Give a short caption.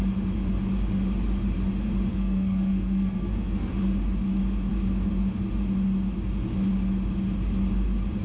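VIRM double-deck electric intercity train running at speed, heard from inside the driver's cab: a steady low rumble of wheels on rail with a constant hum.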